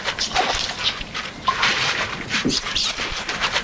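An animal's irregular breathy bursts of noise, with thin high-pitched gliding squeaks in the second half.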